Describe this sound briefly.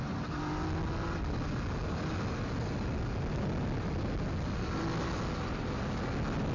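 Yamaha MT-09's three-cylinder engine accelerating through the gears in several rising climbs of revs.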